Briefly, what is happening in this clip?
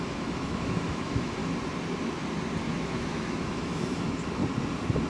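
Vehicle driving slowly in low gear through deep snow, heard from inside the cabin: a steady engine and tyre rumble with a few light knocks.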